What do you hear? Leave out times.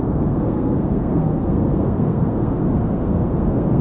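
Jet airliner cabin noise in flight: a steady, even low rumble of engine and airflow noise as heard inside the cabin, with little in the high range.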